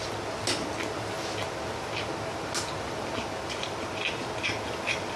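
Close-up eating sounds of a mouthful of sushi being chewed: a handful of soft, scattered wet clicks and smacks over a faint steady room hum.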